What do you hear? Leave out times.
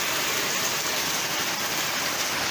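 Very heavy rain pouring down steadily, a dense, unbroken sound of downpour on the ground.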